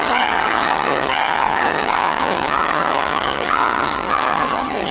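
Dogs barking and yipping over and over, short high-pitched calls, over a steady background of people's voices.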